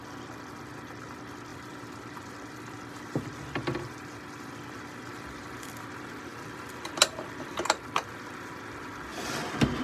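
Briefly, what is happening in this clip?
Mushroom sauce simmering in a stainless frying pan, a steady low bubbling hiss, with scattered clinks and knocks of a ladle and the pan against a plate as it is served.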